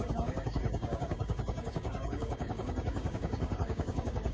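Loud, steady helicopter rotor and engine noise heard from inside the cabin with the side door open, the blades beating in fast, even pulses.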